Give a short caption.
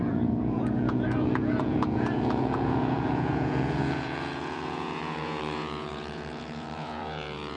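Dirt-track racing motorcycles running hard, the engine pitch rising and falling as the riders go through the turns.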